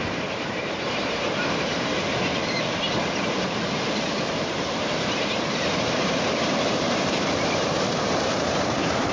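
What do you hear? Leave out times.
Continuous rushing, clattering noise of a seabird feeding frenzy: a mass of brown pelicans and other seabirds plunge-diving and splashing on a school of anchovies, over waves washing on rocks.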